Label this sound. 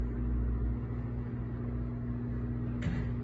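hum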